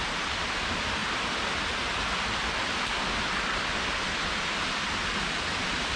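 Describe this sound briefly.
Sherman Falls, a curtain waterfall on Ancaster Creek, making a steady rushing hiss of falling water.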